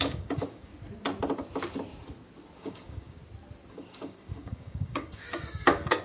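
Scattered clicks and knocks of plastic parts and a screwdriver being worked on the top of a washer dryer. Near the end comes a high, pitched sound that falls in pitch several times.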